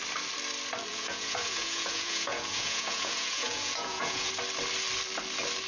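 Garlic and onion sizzling in hot oil in a stainless steel pot. A wooden spatula stirs them, knocking and scraping against the pot several times.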